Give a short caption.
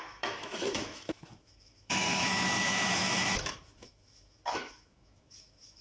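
Kenwood food processor motor running as it mixes flour, oil and hot water into tortilla dough.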